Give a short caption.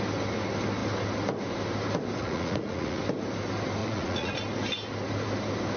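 Drilling rig's engine running steadily, with scattered metallic clanks and knocks of pipe tongs and chain working the drill pipe on the rig floor.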